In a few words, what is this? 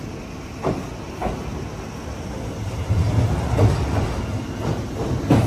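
train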